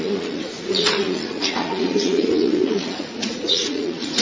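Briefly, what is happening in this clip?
Several domestic pigeons cooing continuously and overlapping, a steady chorus of low rolling coos, with frequent short clicks throughout.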